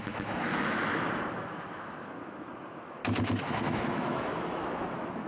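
M2 Browning .50-calibre heavy machine gun firing two short bursts of about four or five rounds each, about three seconds apart. Each burst is followed by a long echo that slowly dies away.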